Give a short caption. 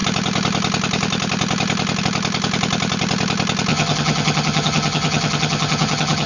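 Old Hangzhou horizontal water-cooled diesel running with no exhaust pipe or muffler fitted: a loud, rapid, machine-gun-like rattle of open-port firing.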